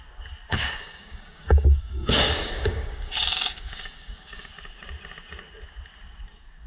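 Airsoft guns firing: sharp cracks about a second and two seconds in, the later one the loudest, then short bursts of shots.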